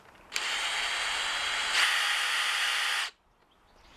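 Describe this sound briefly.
Power drill-driver backing out the flasher relay's mounting bolt.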